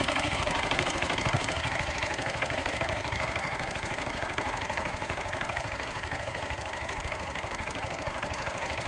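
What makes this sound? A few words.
motorcycle engine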